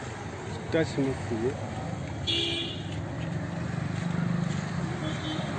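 Roadside traffic noise with a short vehicle horn toot about two and a half seconds in, then the low hum of a vehicle passing on the road.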